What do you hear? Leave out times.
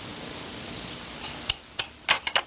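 Birds chirping faintly over a steady hiss.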